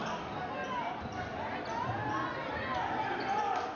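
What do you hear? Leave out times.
A basketball dribbled on a hardwood gym floor, its bounces mixed into continuous unintelligible voices from the crowd and players echoing in a large gym.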